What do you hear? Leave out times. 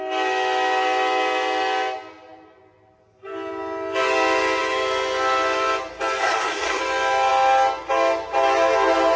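Nathan K5LA five-chime locomotive air horn (a 1977 Amtrak FL9 "Corker" bigtag) blowing a chord in a series of blasts.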